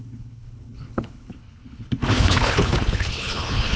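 Wet floating water plants and shallow water rustling, crackling and splashing as hands tear through the plant mat. It starts loud and dense about two seconds in; before that there is only a faint low steady hum.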